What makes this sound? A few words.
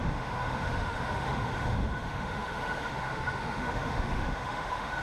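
wind noise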